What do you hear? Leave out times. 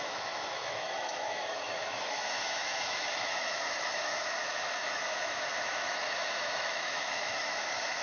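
Handheld hair dryer blowing steadily, drying a mustache, its hiss shifting slightly now and then as it is moved about.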